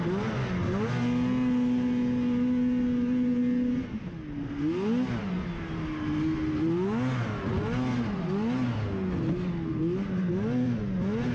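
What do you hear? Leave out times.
Yamaha two-stroke snowmobile engine, heard close from the rider's seat, revving hard and backing off again and again as it is throttled through a tight snowcross course.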